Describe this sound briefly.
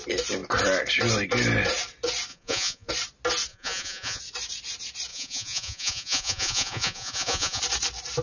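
Quick, repeated scrubbing strokes on the cabinet of a 1940s Motorola table radio as it is cleaned by hand with cleaner.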